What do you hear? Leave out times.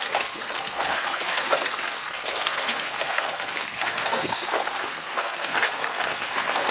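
Seawater lapping and trickling among shoreline rocks: a steady wash of water with many small splashes and crackles.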